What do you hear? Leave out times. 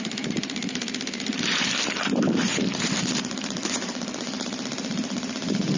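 Rapid, even ticking from a borewell's compressed-air line as air is driven down the HDPE hose to the jet nozzle for air-lift pumping; a tick-tick like this is the sign of good air flow.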